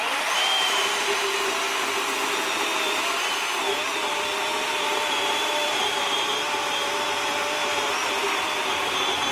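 A Worx battery chainsaw with a 14-inch bar spins up with a rising whine, then cuts through a log: a steady electric-motor whine with the chain rasping through the wood.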